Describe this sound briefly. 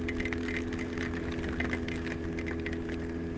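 Honda CBX 750's air-cooled inline-four engine running at steady revs while filtering through traffic.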